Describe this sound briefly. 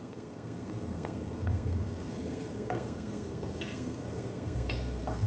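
Wooden spatula stirring chopped onions and ginger-garlic paste in a nonstick frying pan, the onions sizzling in the oil, with scattered light scrapes and taps of the spatula on the pan.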